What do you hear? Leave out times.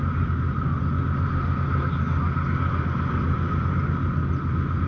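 Steady low engine drone with an even hum.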